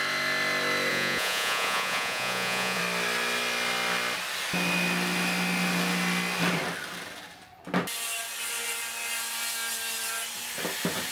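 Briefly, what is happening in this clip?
Power tools working wood in a run of short segments that change abruptly.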